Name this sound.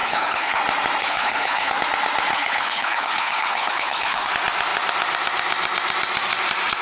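knife chopping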